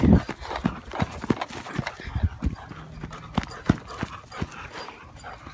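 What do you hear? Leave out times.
A German shepherd plays with a plastic baby toy carried in its mouth, with dog sounds and the hard plastic toy clattering and knocking.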